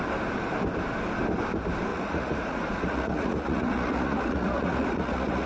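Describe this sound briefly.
Running noise of a moving electric train heard from inside the carriage: a steady rumble of wheels on rail with a thin steady whine above it.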